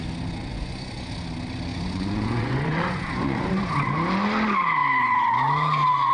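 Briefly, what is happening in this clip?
Drift car engine revving up and dropping back again and again as the throttle is worked, with tyres squealing in wavering stretches several times.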